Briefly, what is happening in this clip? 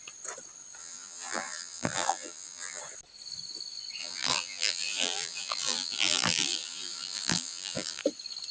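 Weeds and vines being pulled up by hand and thrown aside: irregular rustling of leaves and occasional sharp snaps of stems and roots.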